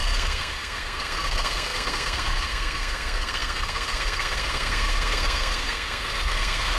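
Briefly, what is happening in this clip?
Racing go-kart engine running at speed.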